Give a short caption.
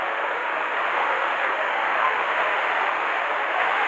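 Sea waves washing against the shore rocks: a steady hiss of foaming water.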